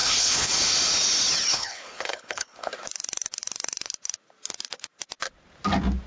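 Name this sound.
bandsaw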